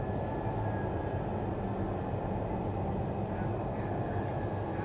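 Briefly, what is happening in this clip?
Indoor skydiving vertical wind tunnel running: the fans and rushing air make a loud, steady roar, with a faint high whine over it.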